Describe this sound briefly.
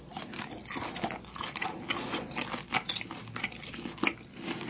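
Close-miked chewing of a thick, rare-cooked beef steak, with many wet mouth clicks.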